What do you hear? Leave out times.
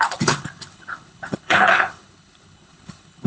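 Metal kitchen utensils and cookware clinking and clattering in three short bursts.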